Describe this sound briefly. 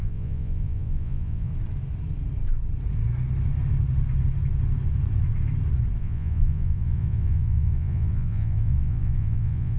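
Scania OmniCity CN94UA articulated city bus's diesel engine running with a steady low rumble.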